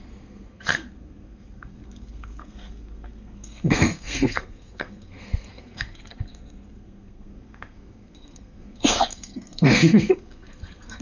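Small dog vocalising in rough play: two short, loud bursts about five seconds apart, with faint mouthing clicks in between.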